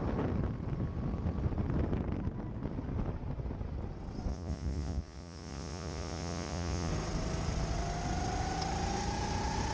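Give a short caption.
Onboard sound of a racing kart's engine at speed, with wind rush over the camera microphone.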